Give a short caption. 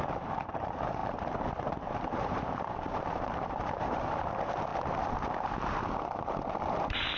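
Violent storm wind gusting hard against the microphone: a constant heavy rumble of wind noise, with a couple of brief sharper hisses late on.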